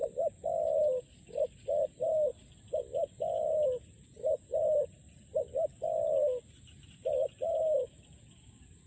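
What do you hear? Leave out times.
Spotted dove cooing: groups of two to four short, low coos repeated one after another with brief pauses between groups.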